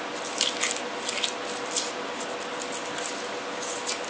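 Masking tape being peeled slowly back off a painted model truck cab, with short, irregular crackles as it lifts from the paint. A faint steady hum sits underneath.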